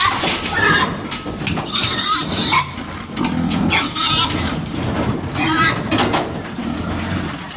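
Pigs grunting and squealing while one is pushed into a wire-mesh metal weighing crate, with repeated sharp clanks of the crate's metal bars.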